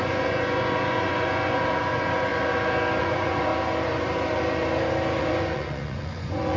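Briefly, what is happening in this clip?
Diesel freight locomotive's air horn sounding a chord of several notes as the train approaches, blown in long, long, short, long blasts: the standard signal for a grade crossing.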